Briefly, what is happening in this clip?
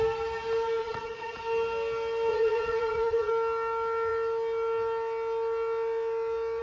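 Fire house siren sounding to call out the crew for a structure fire.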